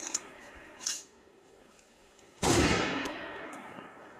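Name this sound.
rifle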